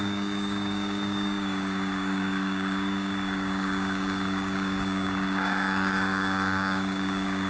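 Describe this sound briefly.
Dancing Wings Spanner FPV plane's motor and propeller, heard through the onboard camera with steady wind rush.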